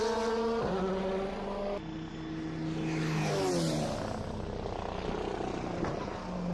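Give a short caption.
DTM race cars' V8 engines running hard past the trackside.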